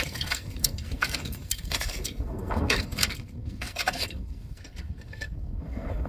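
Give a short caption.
Wind buffeting the microphone, with a run of light clicks and knocks throughout.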